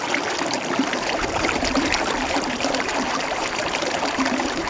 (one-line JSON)
{"title": "Le Pont-de-Montvert, France - Tarn spring", "date": "2016-04-28 08:00:00", "description": "The Lozere Mounts. This is the Tarn spring, a few meters after its emergence.", "latitude": "44.42", "longitude": "3.81", "altitude": "1565", "timezone": "Europe/Paris"}